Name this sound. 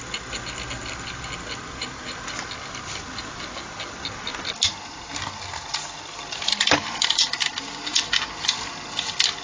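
hand tools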